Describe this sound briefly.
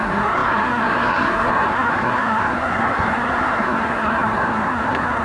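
Steady road and engine noise of a moving car heard from inside the cabin, picked up by a dashcam, with a few brief swells along the way.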